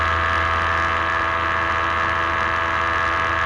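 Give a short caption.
Paramotor engine and propeller running steadily in flight.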